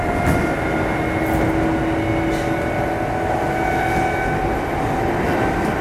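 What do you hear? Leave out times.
Kintetsu 2610 series electric train heard from aboard motor car Mo 2668, gathering speed: its motor whine rises slowly and steadily in pitch, over wheels clicking across rail joints.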